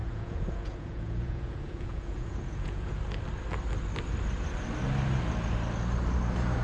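Cars driving across a railway level crossing after the barriers have lifted: engine and tyre noise from passing cars, with a few sharp clicks about two and a half to three and a half seconds in and a closer car getting louder in the second half.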